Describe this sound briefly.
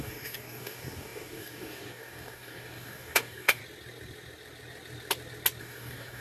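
Vehicle engine running steadily at a low, even hum.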